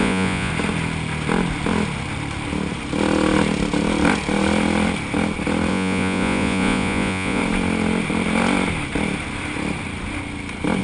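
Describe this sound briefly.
Dirt bike engine heard on-board, revving and easing off over a rough trail, with short knocks and clatter.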